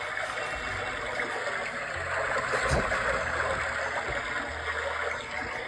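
Steady rushing noise, like running water, with a single soft knock about two and a half seconds in.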